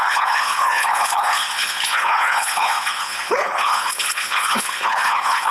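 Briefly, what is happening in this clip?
A Doberman barking repeatedly in reply to recorded dog barking played back on a laptop, the live and recorded barks overlapping.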